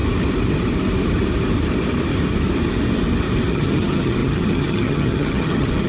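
Steady low rumbling noise that starts abruptly just after the start and keeps an even level throughout.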